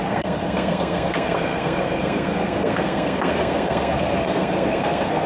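Fishing boat's engine running steadily as a low hum, with a few scattered light clicks over it.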